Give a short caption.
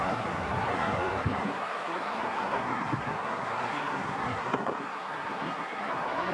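Fire engine's diesel engine running steadily as the rig idles in the station bay and begins to pull out, with a few light knocks.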